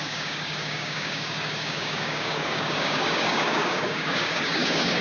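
Steady drone of a boat engine under a dense rushing of wind and water noise, which swells about two and a half seconds in and is loudest near the end.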